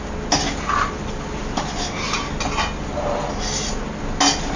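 Slotted steel spatula scraping and clinking against a kadhai while stirring poha (flattened rice) with vegetables, in a few irregular strokes, with a sharp knock of metal on the pan near the end.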